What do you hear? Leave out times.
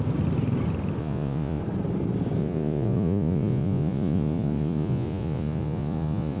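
Motorcycle engine and traffic noise heard from the rider's seat, a steady low rumble of engines and road noise.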